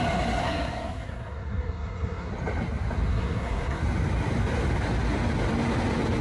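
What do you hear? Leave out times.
Electric passenger train passing close by at speed.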